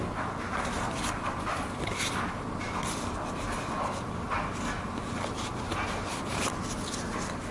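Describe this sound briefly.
Pokémon trading cards handled and slid against one another: soft, scattered flicks and rustles of card stock.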